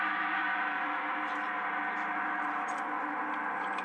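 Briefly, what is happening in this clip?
The quiz show's ringing sound cue that plays while the spinning top turns on the roulette table to pick the next question: a steady chord of several held tones that starts abruptly and does not fade.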